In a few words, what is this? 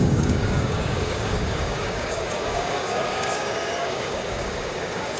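stadium crowd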